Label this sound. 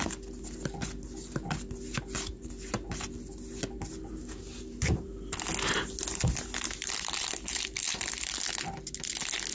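card pack wrapper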